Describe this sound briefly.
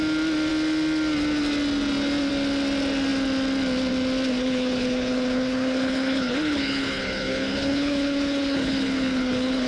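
Honda CBR600RR's inline-four engine running hard at high revs on track, its note sagging and climbing through the corners.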